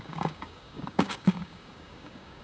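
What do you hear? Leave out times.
Plastic food container and its snap-on lid being handled, giving a string of sharp clicks and knocks.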